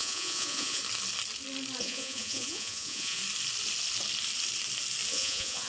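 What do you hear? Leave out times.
Chunks of raw jackfruit sizzling in hot oil and spice paste in a steel wok, stirred with a metal spatula that scrapes and clicks against the pan.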